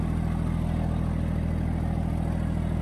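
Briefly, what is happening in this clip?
Massey Ferguson GC1723E compact tractor's three-cylinder diesel engine running at a steady speed as the tractor drives with a loaded front loader, heard from the driver's seat.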